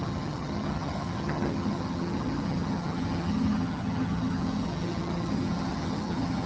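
A steady low motor hum over a general outdoor noise bed, growing a little stronger about halfway through.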